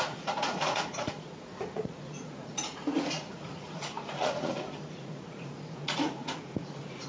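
A plastic packet crinkling and rustling in irregular bursts as a cat noses and feeds in it, over a steady low hum.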